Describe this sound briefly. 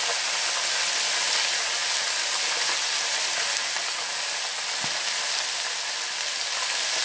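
Flour-dusted mussels deep-frying in an electric deep fryer.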